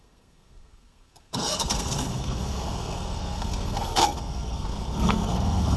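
Longtail mud motor starting up: quiet at first, then the engine catches abruptly a little under one and a half seconds in and keeps running loudly and steadily.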